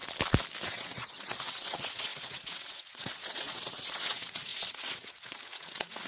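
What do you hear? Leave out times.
Plastic shrink-wrap being torn and peeled off a DVD case. Scattered crackles and clicks come first.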